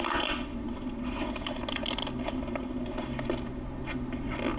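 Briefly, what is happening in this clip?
Plastic snack wrapper being handled and picked at to open it.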